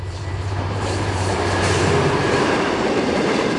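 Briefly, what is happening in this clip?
V/Line N class diesel-electric locomotive approaching under power up a 1 in 50 grade, its engine a steady low drone.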